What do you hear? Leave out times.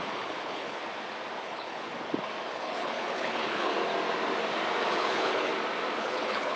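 Road traffic.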